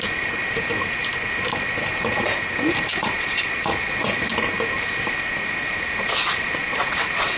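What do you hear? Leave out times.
Hard plastic Lego Bionicle pieces clicking and snapping as they are handled and pressed onto the figure's joints, in irregular short clicks, busiest in two stretches.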